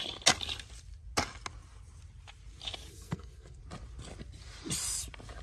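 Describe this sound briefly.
A spade digging and scraping dry, clumpy soil into a metal pan, with several sharp knocks as the blade strikes.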